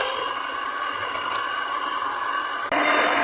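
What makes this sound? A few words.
hand mixer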